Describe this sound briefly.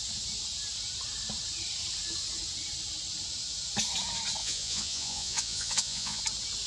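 Steady high-pitched drone of forest insects, with scattered faint clicks and rustles.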